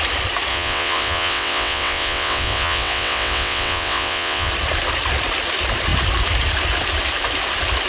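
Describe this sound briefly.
Small mountain stream trickling and splashing down a rocky channel over boulders, a steady even rush of water.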